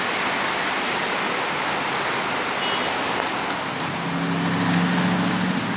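Steady hiss of rain and water running over a round stone fountain basin. A low vehicle engine hum swells and fades in the second half, with a single sharp click about three and a half seconds in.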